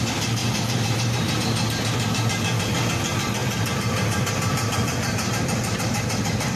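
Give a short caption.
Tanzania Railways 88 class diesel locomotive drawing near and passing close by with a passenger train.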